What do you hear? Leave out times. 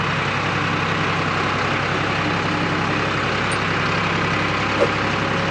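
Heavy vehicle engine running steadily at a constant speed: a low, even hum with a wide rushing noise over it and no revving.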